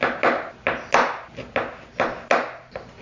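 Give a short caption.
Chef's knife chopping a bar of dark chocolate on a wooden cutting board: separate cracking chops through the chocolate.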